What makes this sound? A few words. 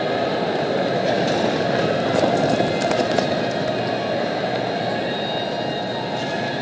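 horse hoofbeats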